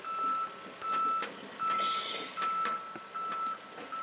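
Backup travel alarm on a John Deere 130G excavator, a single high beep repeating about once every 0.8 seconds, while the machine moves. Sharp clicks and scuffs of gloved hands breaking up soil clods sit close over it.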